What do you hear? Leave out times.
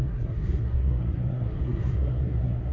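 Fiat Panda's engine and tyre noise heard from inside the cabin while driving, a steady low drone.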